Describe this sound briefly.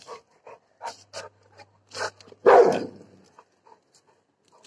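St. Bernard barking.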